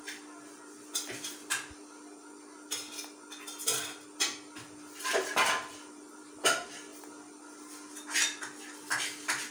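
Pencil scratching in short strokes on paper and light metallic clinks as a steel ruler is shifted and set down on it, in irregular bursts, loudest near the middle, over a steady low hum.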